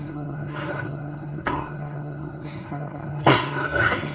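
Kitchen utensils knocking on a steel cooking pot as raisins and pistachio powder are tipped in from a steel plate and a spoon stirs them into roasted vermicelli: a light knock with a short ring, then a louder knock about three and a half seconds in, followed by about a second of clinking and scraping.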